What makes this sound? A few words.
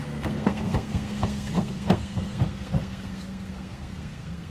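car roof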